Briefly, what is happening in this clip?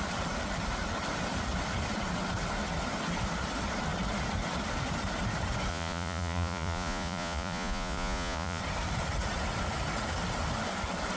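Small mountain stream running over rocks and a little cascade: a steady rushing of water, with a low rumble underneath.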